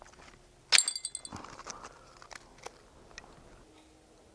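A sharp clink with a short ringing about a second in, then scattered lighter clicks and crunches: ice and fishing gear being handled at the ice hole.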